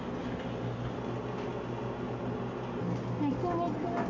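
Sliced vegetables frying in a pan on a kitchen stove: a steady sizzling hiss over a low hum. A short voice sound comes near the end.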